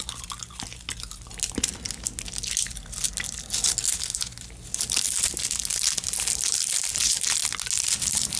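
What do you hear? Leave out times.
Close-miked edible tape candy being peeled from its roll and bitten, with dense sticky crinkling, crackling and crunching.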